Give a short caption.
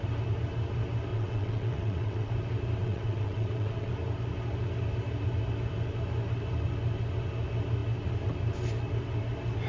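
A steady mechanical hum.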